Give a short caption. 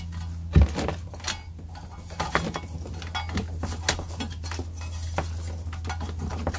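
Clear plastic air hose being wound by hand onto a hose reel: irregular light clicks, taps and rustles of the tubing against the reel.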